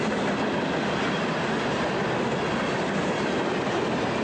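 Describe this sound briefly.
Freight train cars rolling past close by.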